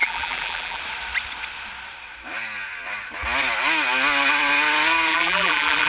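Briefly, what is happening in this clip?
Dirt bike engine being ridden hard around a motocross track, its pitch climbing and falling again and again as the rider accelerates, shifts and rolls off. Wind buffets the on-bike microphone.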